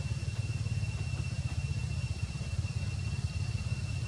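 Steady low rumble with a faint, steady high-pitched whine above it.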